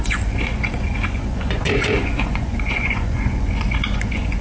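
A person chewing a mouthful of air-fried chicken wing, with small faint mouth clicks and a couple of louder bites about two seconds in.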